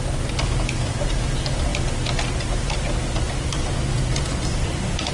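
Typing on a computer keyboard: irregular, scattered key clicks over a steady low hum.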